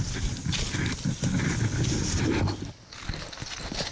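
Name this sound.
rustling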